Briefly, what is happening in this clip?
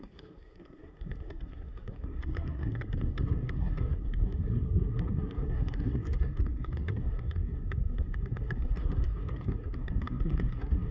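Riding noise from a fat-tyre bike rolling fast over packed snow, picked up by the bike-mounted camera.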